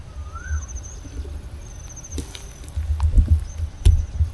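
Footsteps and rustling through tall grass and brush, with a few sharper crunches in the second half over a low rumble.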